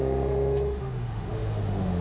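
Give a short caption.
A car engine held at high, steady revs.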